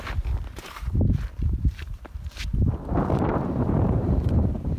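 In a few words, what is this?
wind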